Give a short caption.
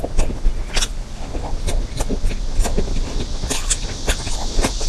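Close-miked chewing and mouth sounds of someone eating soft layered cake.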